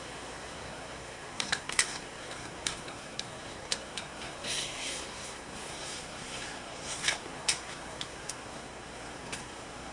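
Mostly near silence with faint scattered clicks and short scrapes from a steel cleaning rod and 22 caliber wire bore brush being worked through an AR-15 barrel. The clicks come in small clusters, about two seconds in and again around seven to eight seconds in.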